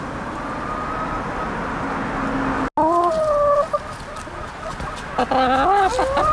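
Hens clucking on a compost pile: a soft low murmur at first, then a short call, and near the end a run of louder drawn-out calls.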